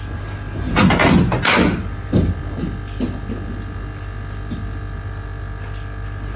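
Cricket bat striking a ball with one sharp crack about one and a half seconds in, just after a short scuffle of noise, followed by a few lighter knocks as the ball bounces away.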